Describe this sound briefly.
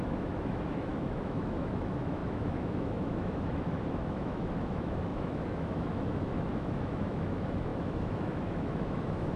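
Ocean surf heard as a steady low roar, without separate wave crashes standing out.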